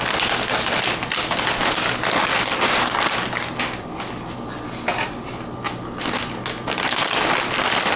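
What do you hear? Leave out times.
Plastic 2-gallon zip-top bag crinkling and rustling as pieces of seasoned brisket are pushed into it, in two spells.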